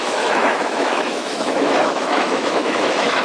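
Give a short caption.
Snowboard sliding down hard-packed groomed snow: a continuous rough scraping hiss from the board on the snow, varying in strength as the board moves.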